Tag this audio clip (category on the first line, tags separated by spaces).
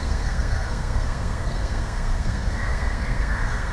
Soundscapes > Nature
field-recording natural-soundscape meadow soundscape raspberry-pi nature phenological-recording alice-holt-forest